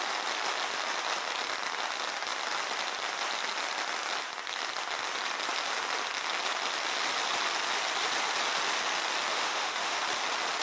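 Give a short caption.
Long strings of red firecrackers burning along the pavement.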